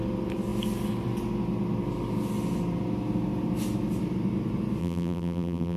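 Steady machine hum of neonatal hospital equipment, with a few brief, soft hisses of air.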